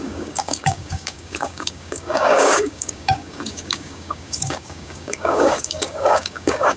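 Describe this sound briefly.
Close-miked chewing of instant noodles, soft and wet, with many small mouth clicks and a few short slurps of noodle strands.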